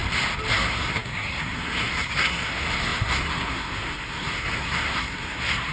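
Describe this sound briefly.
Strong force 7 wind buffeting the microphone, with sea water rushing along the hull of a Swan 48 sailing yacht driving hard through rough water. The noise swells and eases with gusts and passing waves.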